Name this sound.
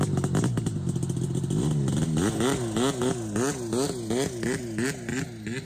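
engine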